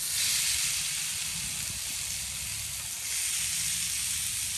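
Raw chicken and bacon-wrapped pork kebabs sizzling on the hot grid of a charcoal-fired Cobb grill. The steady hissing sizzle swells as each skewer goes down, once just after the start and again past the middle, over a low rumble.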